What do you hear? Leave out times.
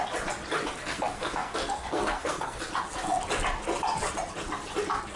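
Dogs eating and drinking from their bowls: a quick, irregular run of lapping and chewing sounds.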